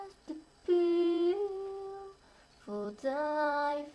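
A young female voice singing unaccompanied: long held wordless notes, each stepping a little in pitch, with short breaks between them, in a small room.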